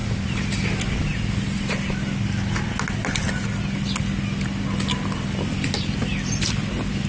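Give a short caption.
Metal spoon clinking and scraping on a ceramic plate while eating.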